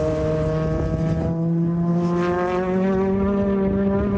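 JAF F4 formula racing car's engine running hard on track, its note held for several seconds and changing only slowly in pitch.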